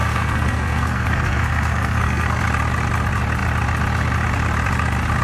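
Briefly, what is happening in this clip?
Steady low engine drone, like a tractor idling, heard with a remote-control model tractor.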